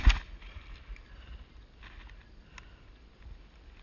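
Handling noise and wind rumble on a camera carried by a walking person: two loud knocks just after the start, then a low steady rumble with a few faint scuffs.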